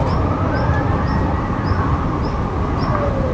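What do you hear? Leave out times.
A siren wails, its pitch sliding slowly down and back up several times.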